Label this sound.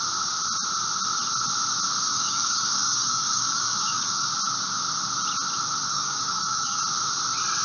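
cicada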